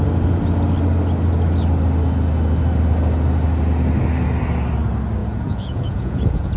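Diesel engine of an eight-wheel tipper lorry running steadily with a deep hum while the hydraulic ram raises the tipper body. Birds chirp briefly a few times, and the sound cuts off suddenly near the end.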